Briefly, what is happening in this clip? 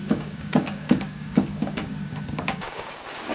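A front door shutting with a sharp click.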